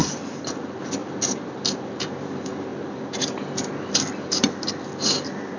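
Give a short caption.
Eating by hand: fingers mixing rice and snail curry on a plate, with chewing and mouth noises heard as many short clicks and smacks.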